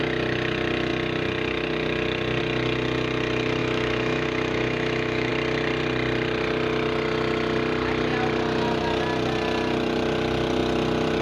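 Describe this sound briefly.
A boat's engine running steadily at an even pitch, with no change in speed.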